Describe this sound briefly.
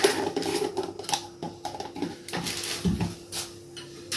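Metal spoon knocking and scraping against a metal pressure cooker pot.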